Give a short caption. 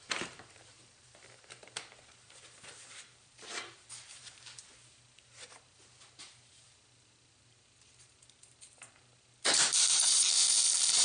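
Electric arc welding on galvanized scrap steel.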